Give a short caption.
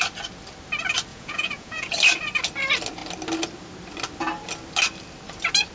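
Sparse sharp clicks and taps, about a dozen spread out, as a tape measure's blade is set against the rim of a stainless steel buckler, over a quiet steady background.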